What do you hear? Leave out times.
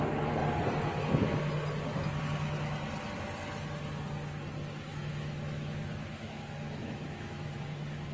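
Sri Lanka Railways Class M2 diesel locomotive running as it pulls its train out.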